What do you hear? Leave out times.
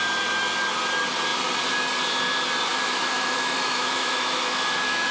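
An electric motor running steadily, a constant whir with a thin whine that wavers slightly in pitch.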